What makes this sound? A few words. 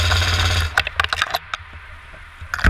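airsoft gun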